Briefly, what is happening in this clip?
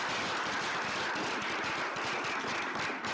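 Audience applauding loudly, a dense patter of many hands clapping.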